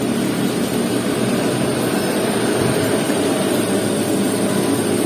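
A steady, even rushing background noise with no distinct knocks or clicks.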